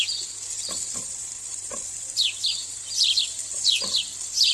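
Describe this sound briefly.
A small bird chirps over and over in quick clusters of short, high chirps.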